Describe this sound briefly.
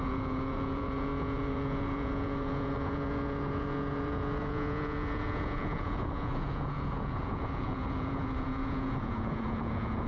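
Motorcycle engine heard from on the bike.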